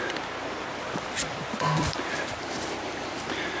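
A thrown axe striking a tree trunk: one sharp thwack about two seconds in, with a short ring after it and a lighter tick just before.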